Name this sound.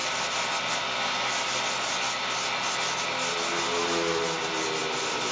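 spray gun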